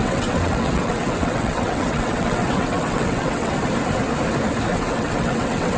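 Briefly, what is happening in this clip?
Yongwon SP300 cone crusher (M type) running at 1050 rpm under load, crushing rock fed into its bowl, along with the plant's conveyors. The mechanical noise is loud, steady and unbroken.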